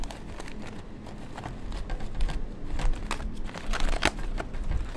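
Aluminium foil crinkling in irregular crackles as it is peeled open and lifted away by gloved hands.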